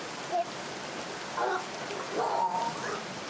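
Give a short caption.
Steady hiss of a hailstorm: hail and rain falling on the street, lawn and trees.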